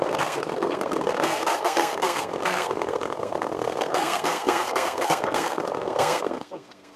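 Chainsaw cutting wood at full throttle, bucking sawmill offcuts into firewood lengths. About six and a half seconds in it drops suddenly to a much quieter steady hum.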